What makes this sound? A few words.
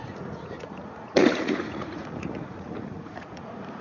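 tear gas launcher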